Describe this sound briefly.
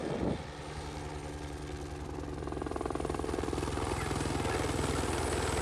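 Light single-engine turbine helicopter, an AS350 Squirrel type, coming in low and landing.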